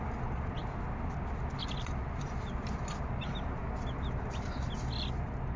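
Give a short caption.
Six-day-old chicks peeping, short high peeps scattered through, with a mother hen clucking, over a steady low background hiss.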